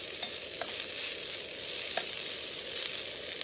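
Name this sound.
frying food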